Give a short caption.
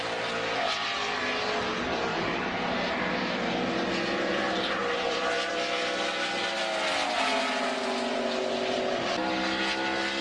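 NASCAR stock cars' V8 engines at full racing speed passing one after another, several on track at once, each one's engine note swelling and bending in pitch as it goes by.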